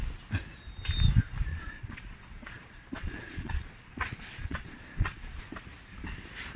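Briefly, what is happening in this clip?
Footsteps walking along a concrete path: a steady, irregular run of light knocks and scuffs.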